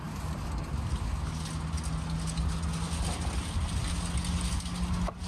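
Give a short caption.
An engine running steadily, a low hum with a deeper rumble under it, over outdoor background noise.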